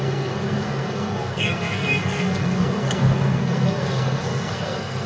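Steady low background rumble, with a brief high tone about one and a half seconds in and a few light clicks of a knife blade against a marble board.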